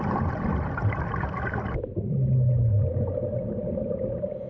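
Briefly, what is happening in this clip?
Scuba regulator breathing heard underwater: stretches of bubbling exhalation alternate with a low, muffled rumble.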